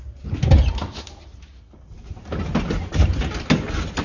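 Knocks, clicks and rustling of someone rummaging around a car's interior and floor, searching for a dropped key, with one heavy thump about half a second in.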